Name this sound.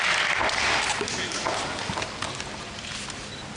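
crowd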